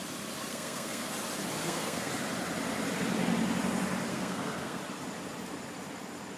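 A motor vehicle passing by, its engine and road noise swelling to a peak about midway and then fading away.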